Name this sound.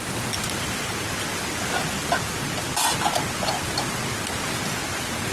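cooking pot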